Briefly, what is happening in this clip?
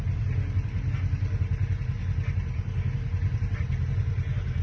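Off-road vehicle engines, from a side-by-side UTV and a four-wheeler ATV, running with a steady low rumble.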